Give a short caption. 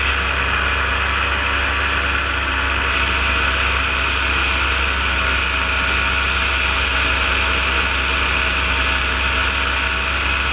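Paramotor engine running steadily at a constant throttle in flight, a loud even drone that neither rises nor falls.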